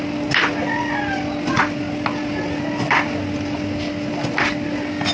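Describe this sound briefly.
Kitchen knife cutting calamansi in half on a bamboo cutting board: about seven sharp, irregularly spaced knocks as the blade goes through the fruit and hits the wood, over a steady low hum.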